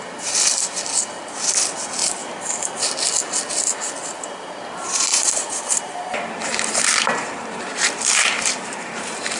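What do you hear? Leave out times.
Cooked noodles being tossed and mixed by hand with red chili sauce in a stainless steel bowl.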